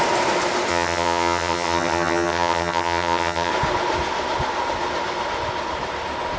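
Freight train of tank and covered wagons rolling past and away along the line, its wheel noise slowly fading, with a steady high whine over it.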